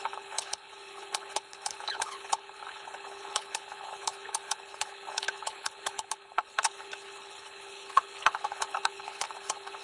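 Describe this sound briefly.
Chef's knife chopping butternut squash on a wooden chopping board.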